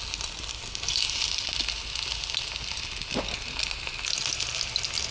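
Prawn-paste fritters frying in a shallow pool of hot oil in a steel wok: a steady high sizzle with a few scattered pops.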